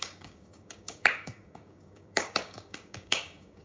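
A person snapping their fingers: an irregular run of about a dozen sharp snaps, in two clusters, the loudest a little over a second in.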